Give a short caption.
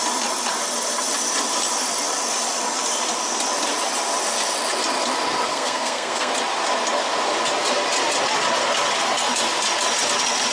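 Ride-on miniature live-steam locomotive train running with passengers aboard.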